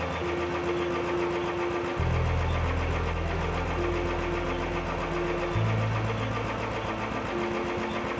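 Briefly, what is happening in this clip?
Motorcycle engine running in first gear on the centre stand, turning the rear wheel and the freshly lubricated drive chain over its sprocket so the chain lube spreads. Steady mechanical running with a fast, even ticking texture.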